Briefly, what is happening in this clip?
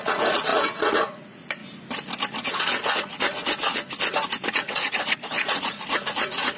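A carrot grated on the large holes of a handheld metal grater: quick, repeated rasping strokes.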